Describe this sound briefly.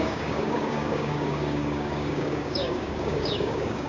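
Poolside outdoor ambience.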